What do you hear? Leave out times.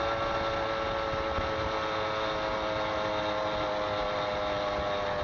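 Vehicle engine running steadily while under way.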